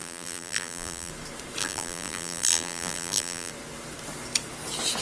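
Small metallic clicks and taps from a CZ 241 shotgun's action being worked by hand, as the operating handle and breech bolt are being freed. There is one sharp click about two and a half seconds in, and a brief rustle near the end.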